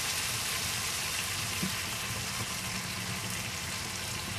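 Crab curry sizzling and bubbling in a hot wok as a thin stream of coconut milk is poured in; the steady hiss gradually quietens as the liquid cools the pan.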